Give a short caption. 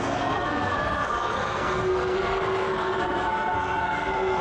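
Indistinct chatter of several spectators' voices in an ice rink arena.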